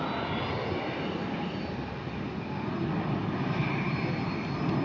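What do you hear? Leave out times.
Jet airliner engines running.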